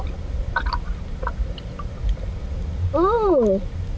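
Underwater ambience of a spring: a steady low rumble of water against the camera, with scattered small clicks. About three seconds in, a short voice-like hum rises and then falls in pitch.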